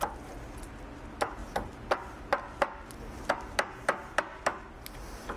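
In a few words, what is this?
pliers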